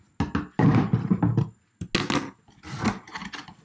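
Large cardboard shipping box being handled and opened: irregular scraping and rustling of cardboard, with a sharp snap a little past two seconds in.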